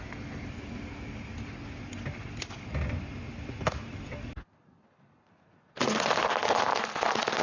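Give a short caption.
Car tyre slowly rolling over and crushing things: several separate stretches of loud crackling and crunching, with a low engine and tyre rumble under some of them and short silent gaps between.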